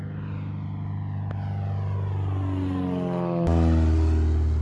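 Propeller float plane climbing out just after takeoff from the lake and passing low overhead. Its engine drone gets louder and drops in pitch as it goes over, then settles into a steady loud low drone near the end.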